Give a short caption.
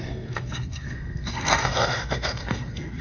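Hand trowel digging in garden soil.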